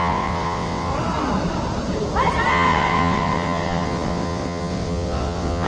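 A person's voice calling out in long, held tones, twice, over a steady background noise.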